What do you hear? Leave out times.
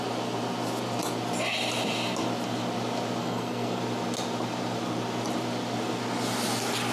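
Metal pliers working the spring clamp on a lawn mower's rubber fuel line: a few sharp clicks and clinks of metal on metal, with short rustles, over a steady low hum.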